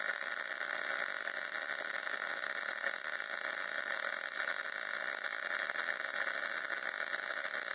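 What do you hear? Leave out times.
Wire-feed (MIG) welding arc running a continuous weld bead, a steady hiss throughout.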